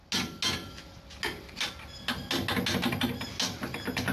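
Metal knocks and rattling as a stiff steel pin is worked loose from a steel bracket on a camper's rear rack: a few separate sharp knocks, then from about halfway a fast run of clicks and rattles.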